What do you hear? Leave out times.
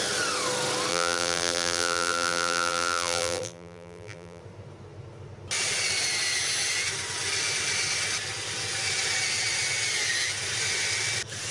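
An angle grinder spinning a spindle-sander drum runs steadily.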